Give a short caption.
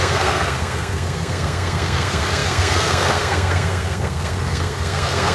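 Small waves washing in over a pebble shore.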